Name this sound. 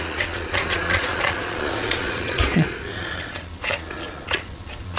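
steam iron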